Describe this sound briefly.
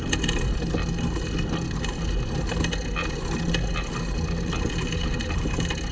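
Pedal go-kart rolling over a bumpy grass lawn: a steady rumble and rattle of the wheels and frame carried straight into a kart-mounted camera, with frequent small knocks.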